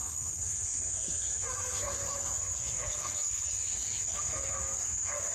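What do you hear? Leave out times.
A chorus of insects keeps up a steady high-pitched drone, with faint short calls scattered through it.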